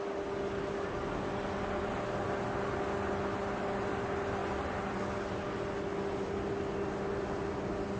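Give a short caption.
A steady mechanical hum of constant pitch, like a running motor or engine, over street background noise.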